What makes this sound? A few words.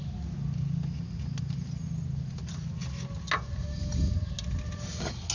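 oil filter wrench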